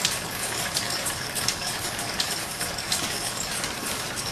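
Electric-motor-driven overhead line shaft and its flat-belt pulleys running, giving a steady mechanical clatter with a sharp tick about one and a half times a second.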